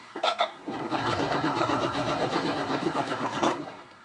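Janome domestic sewing machine stitching free-motion quilting at a fast, even rate for a few seconds. It starts about a second in and stops shortly before the end. It is running at the steady mid speed set on its speed control, with the foot pedal held fully down.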